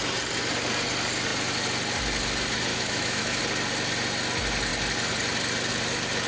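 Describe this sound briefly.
Engine-driven KD500 WG mini rice mill running steadily under load while milling paddy.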